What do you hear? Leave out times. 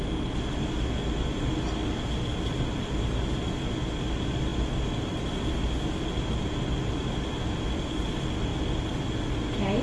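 Steady hum with a constant high-pitched whine throughout.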